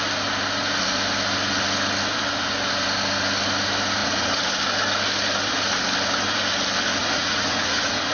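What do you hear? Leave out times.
Timberjack 1270D forestry harvester's diesel engine running steadily: a constant drone with a dense high hiss over it.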